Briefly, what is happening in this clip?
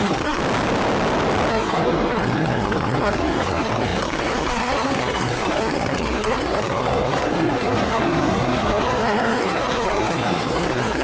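Steady airflow rush over the onboard microphone of an FPV model plane gliding with its motor off, an even hiss with no motor note.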